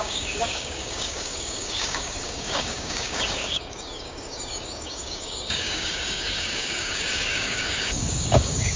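Countryside outdoor ambience: a steady high insect drone with rustling of leafy plants and a few faint bird calls. The sound drops quieter for about two seconds near the middle.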